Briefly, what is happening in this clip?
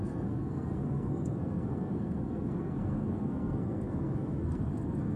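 Steady low road rumble inside the cabin of a car moving along a highway, from the tyres and engine.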